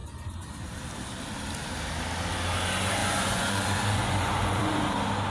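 Cars pulling away on a green light and passing close by: tyre and engine noise swelling to a peak in the middle, with a low engine hum, then easing off near the end.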